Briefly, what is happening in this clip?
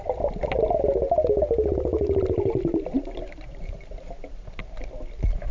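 Underwater sound picked up through a GoPro housing while freediving: a low water rush.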